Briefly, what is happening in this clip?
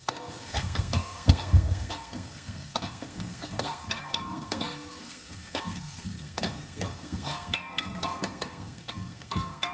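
Sliced onions sizzling in hot oil in a black wok, stirred and scraped with a metal spatula, with frequent clicks and scrapes of metal on the pan.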